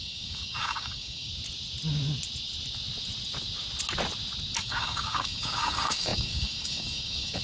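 Steady, high-pitched insect chorus, with scattered light clicks and steps throughout.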